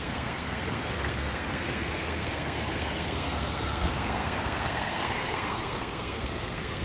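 Steady rushing of a mountain stream, the Kibune River, swelling slightly in the middle.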